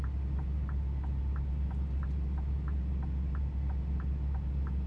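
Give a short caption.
Scania truck's diesel engine pulling steadily under held throttle on a snowy climb, a deep drone heard from inside the cab.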